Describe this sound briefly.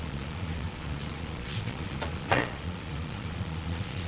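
Objects being handled, with a few knocks.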